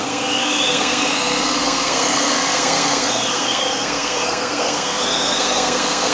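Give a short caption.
Corded electric drill running off a generator built from a hand-blender motor. Its high whine rises and falls several times as it speeds up and slows down, over the steady hum of the belt-driven motor and generator.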